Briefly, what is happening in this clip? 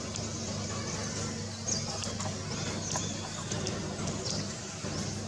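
A steady low engine hum, with scattered short sharp ticks higher up.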